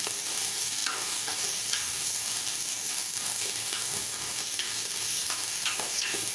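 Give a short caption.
Shredded meat frying in a stainless steel pot with a steady sizzle, stirred so that the utensil scrapes and knocks against the pot.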